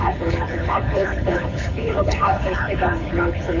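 A woman's voice over stadium loudspeakers, reverberant and not clearly worded, over a steady low rumble.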